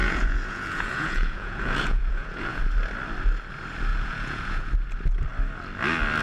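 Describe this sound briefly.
Motocross dirt bike engine running hard under changing throttle, heard from a helmet-mounted camera, with heavy wind buffeting on the microphone and frequent thumps and jolts from the bumpy track.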